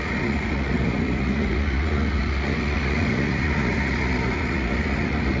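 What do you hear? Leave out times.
Loud, steady engine drone as a mock-up propeller plane rolls onto a stunt-show stage.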